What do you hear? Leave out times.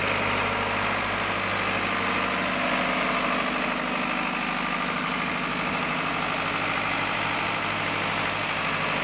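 Deutz four-cylinder diesel engine of a trailer-mounted concrete pump, running steadily.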